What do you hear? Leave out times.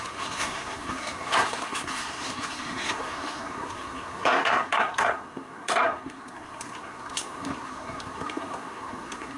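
Kitchen work: dishes and utensils clinking and knocking now and then.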